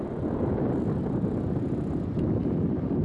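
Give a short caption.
Wind rumbling steadily on the microphone of a camera carried on a moving bicycle.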